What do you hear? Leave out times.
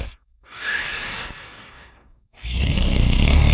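A man snoring.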